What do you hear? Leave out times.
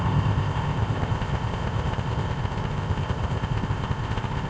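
Kohler gas engine of a Woodland Mills HM126 bandsaw sawmill running steadily.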